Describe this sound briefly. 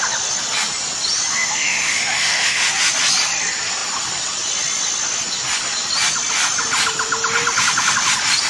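Birds chirping and trilling, with a steady high ticking behind them.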